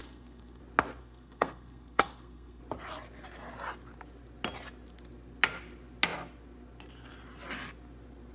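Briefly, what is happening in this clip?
A spatula clacking and scraping against a frying pan as sardines and egg are stirred: irregular knocks.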